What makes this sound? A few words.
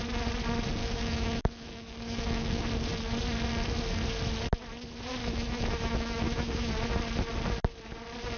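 drone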